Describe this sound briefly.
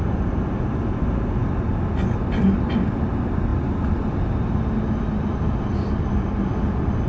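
Steady rumble and rushing noise of a Tohoku Shinkansen train in motion, heard from inside the passenger car, with a few faint clicks.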